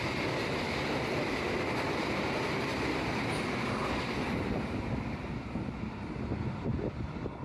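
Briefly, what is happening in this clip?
Argo Wilis express train passing straight through a station on the next track.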